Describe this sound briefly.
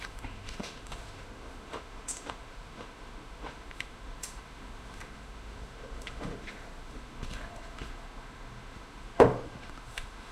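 Close-up chewing and biting of chicken adobo and rice, with wet mouth clicks and smacks scattered throughout.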